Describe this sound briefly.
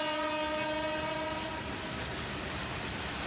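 A freight train of open wagons hauled by a WAG-12 electric locomotive rolls past with a steady rumble of wheels on rail and some clickety-clack. Train horn blasts sound over it.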